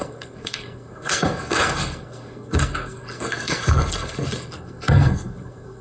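A string of short sprays and knocks from a handheld plastic spray bottle squirted at a cat while the cat bats at it with its paw, the loudest a knock about five seconds in.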